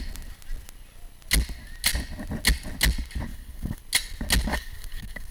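Paintball marker firing about seven sharp shots at uneven intervals, some in quick pairs, with low thuds under the shots.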